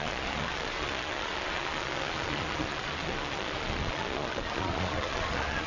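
Water rushing through a tube water slide, a steady noise that grows a little louder in the last couple of seconds.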